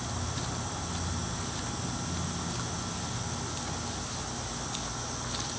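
Steady outdoor background noise: an even low rumble with a faint high hiss and no distinct event.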